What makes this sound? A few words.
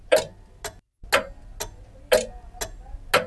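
clock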